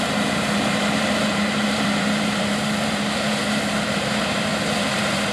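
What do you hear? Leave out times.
CLAAS Lexion 8600 TerraTrac combine harvesting soybeans, its 12.8-litre MAN D26 diesel and threshing machinery running steadily under load, with a constant low hum.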